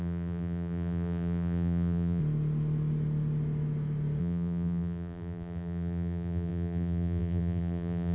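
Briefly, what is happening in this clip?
Kioti RX7320 diesel tractor engine running steadily, heard from inside the cab.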